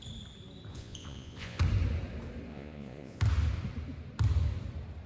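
A basketball bounced three times on the sports hall's wooden floor, each bounce a sharp thud with a reverberant tail in the hall, the second and third about a second apart: a shooter's dribbles before a free throw.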